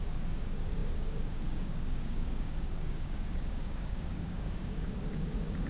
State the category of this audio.
Soundscapes > Nature